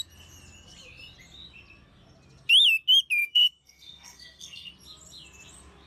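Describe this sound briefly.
Orange-headed thrush singing.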